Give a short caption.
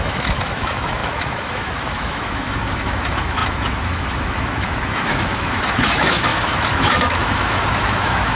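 A tow truck drives along with a car on its wheel-lift, its engine and road noise making a steady low rumble.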